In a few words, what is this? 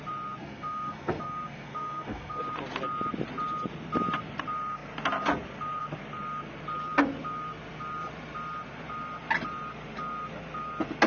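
reversing alarm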